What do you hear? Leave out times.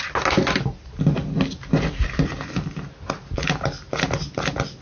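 Rubber inflation bulb of an original Reebok Pump shoe's air bladder being squeezed over and over.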